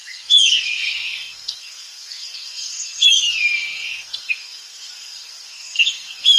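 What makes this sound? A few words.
hawk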